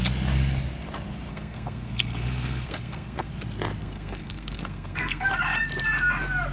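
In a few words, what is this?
rooster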